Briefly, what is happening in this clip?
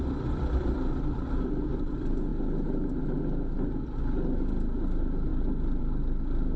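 Single-engine light aircraft's piston engine and propeller running steadily at low taxi power, heard from inside the cockpit.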